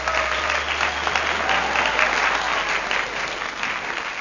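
Crowd applause, a dense steady clapping.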